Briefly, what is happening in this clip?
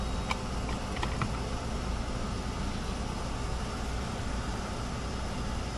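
Vehicle engine idling, a steady low hum heard from inside the cab with the driver's window open.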